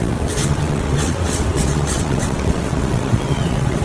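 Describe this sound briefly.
Sharpie marker drawing on a paper flip-chart pad.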